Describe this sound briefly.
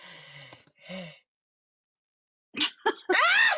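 Hearty laughter.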